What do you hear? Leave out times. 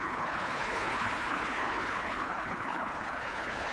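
Road traffic: cars passing one after another, each swelling and fading, with a lower engine hum from a heavier vehicle under some passes.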